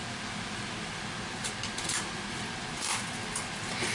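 A few short, sharp clicks over a steady background hum, with a hiss rising near the end.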